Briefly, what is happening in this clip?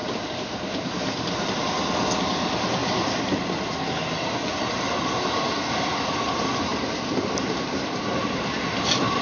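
Running noise of a JR 205 series commuter train heard from inside the carriage: a steady rumble of wheels on rail with a faint steady whine, and a few sharp clicks scattered through it.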